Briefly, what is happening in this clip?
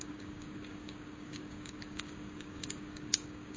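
Light, irregular metallic clicks and ticks of a hook pick working the pins of a Thirard high-security euro cylinder under a tension wrench, as it is picked pin by pin. A faint steady low hum runs underneath.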